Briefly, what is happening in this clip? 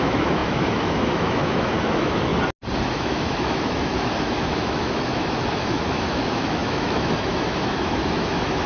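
River water rushing steadily over a small waterfall into a rocky pool, a loud even rush.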